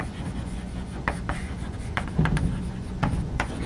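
Chalk writing on a chalkboard: faint, irregular taps and scrapes as the letters are written.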